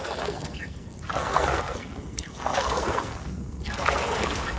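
Kayak paddle dipping and pulling through lake water in steady strokes: a rhythmic swish about once a second.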